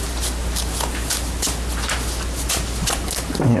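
Sleeved trading-card decks being shuffled and handled by hand: a string of light, irregular card clicks.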